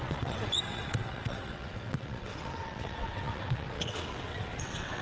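A basketball bouncing irregularly on a hardwood gym floor, with one short high squeak about half a second in.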